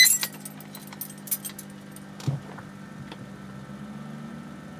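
Ignition keys jangling and clicking as the key is turned to on in a 6.0 Powerstroke diesel truck, followed by a steady low hum from the truck with the ignition on and the engine not yet cranked. There is one light knock about halfway through.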